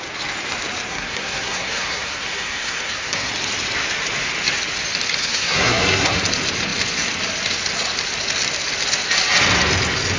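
Submerged arc welding under way: a steady crackling hiss from the arc burning under the flux. A loud low machine hum cuts in a little over halfway through and swells again near the end.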